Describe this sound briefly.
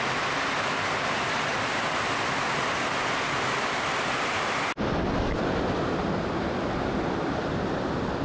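Muffled, low rumble of a mountain stream heard with the microphone under water.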